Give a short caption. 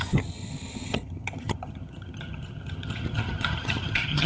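Paintball markers firing: sharp pops, some loud and close, others fainter and in quick rapid-fire strings, scattered irregularly throughout.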